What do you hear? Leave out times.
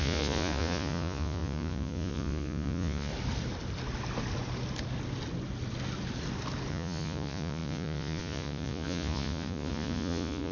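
Small waves washing and breaking against jetty rocks, with wind buffeting the microphone.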